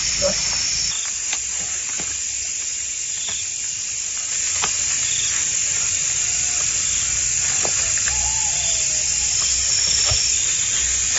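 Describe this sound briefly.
A steady, high-pitched chorus of insects, with scattered soft rustles and snaps of leafy plants being handled and pulled.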